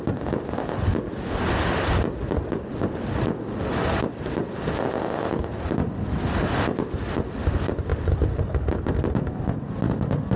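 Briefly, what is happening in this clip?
Fireworks going off in a rapid, continuous run of bangs and crackles.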